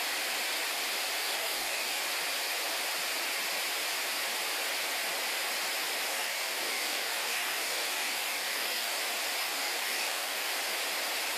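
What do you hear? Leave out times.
Loud, steady hiss of high-pressure steam rushing through large pipework during steam blowing, the cleaning blow that drives debris out of new steam lines before commissioning.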